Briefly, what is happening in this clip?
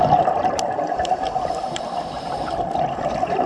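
Underwater sound picked up by a submerged camera.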